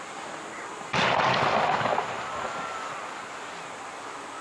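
An aerial firework shell bursts with a sudden loud bang about a second in. A quick cluster of sharp pops follows for about a second, then a slowly fading echo.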